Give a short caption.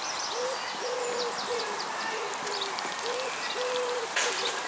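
A dove cooing in the background: a repeated phrase of short, low, hooting notes, some held a little longer.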